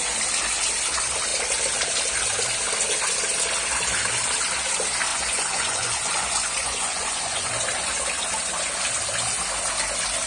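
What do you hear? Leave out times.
Water splashing and trickling steadily in a small, densely stocked concrete catfish pond, its surface stirred by the crowded catfish.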